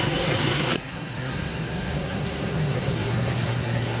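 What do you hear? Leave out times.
Toyota Land Cruiser 4x4 engine working under load as the truck crawls through a deep muddy rut.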